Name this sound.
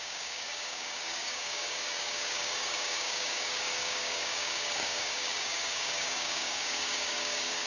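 hum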